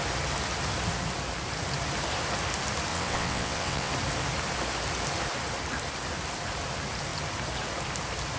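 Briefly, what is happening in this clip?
Steady rain falling during a thunderstorm, an even hiss that holds level throughout.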